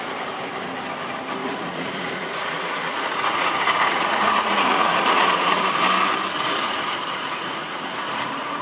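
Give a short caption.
Tri-ang model railway train running on the track: the electric locomotive motor's steady whine with the rattle of the wagons.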